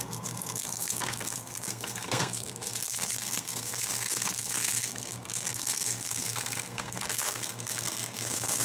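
Plastic shrink-wrap being picked at, peeled and pulled off a DVD case: an irregular, continuous run of crinkling and crackling.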